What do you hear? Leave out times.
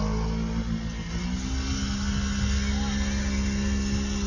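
Side-by-side UTV engine revving under load as it drives through a flooded pond.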